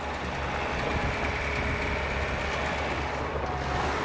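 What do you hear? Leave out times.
Diesel engine of a 2018 Bobcat T590 rubber-tracked skid steer running as the machine drives, turns and lifts its bucket. The engine hum is steady, with a thin steady whine over it and a few short knocks.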